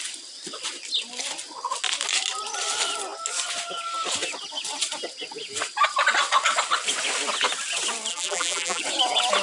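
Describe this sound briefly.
A flock of domestic chickens clucking.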